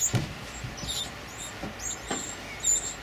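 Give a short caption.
Winter wren nestlings begging.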